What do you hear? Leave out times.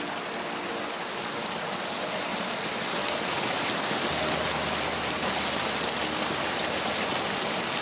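Rushing water of a rocky mountain stream spilling over small cascades.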